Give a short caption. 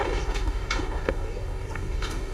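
Scattered light clicks and taps of a Border Collie's claws and paws on a metal slide ladder as it climbs out of shallow water, over water sloshing and a few faint high chirps.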